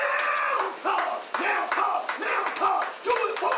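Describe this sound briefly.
Loud, excited shouting and wordless exclamations of ecstatic revival prayer, with voices rising and falling in pitch. Sharp clapping sounds run through it.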